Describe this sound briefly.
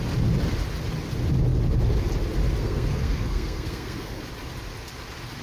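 Steady rain with a long roll of thunder.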